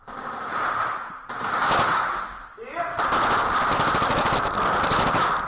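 Airsoft rifle fire on full auto, echoing in a hallway: short bursts early on, then nearly continuous rapid fire from about two and a half seconds in. A brief shout comes just before the long burst.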